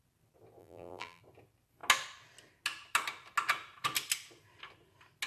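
Ratchet clicking in short strokes as cylinder-head bolts are turned a further 90 degrees in the angle-torque step of tightening down the head. A soft rustle comes about half a second in, then a run of sharp, irregularly spaced clicks.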